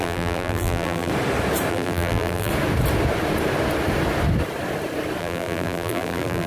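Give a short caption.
Beagle licking ice cream out of a stainless steel bowl.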